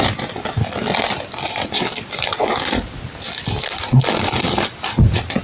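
Plastic packaging being torn and crinkled as a tablet box is opened and the tablet unwrapped: a run of short rustles and rips, busiest about three and a half to four and a half seconds in.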